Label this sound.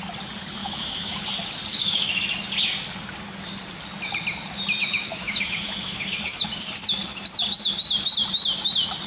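songbird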